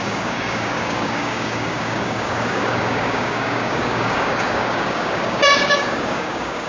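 Steady noise of road traffic, with a vehicle horn tooting twice in quick succession about five and a half seconds in.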